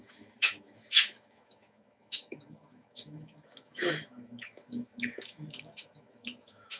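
Close-up wet chewing of juicy pomegranate seeds: irregular crunchy clicks, smacks and squelches from the mouth, with one longer, louder squelch about three and a half seconds in.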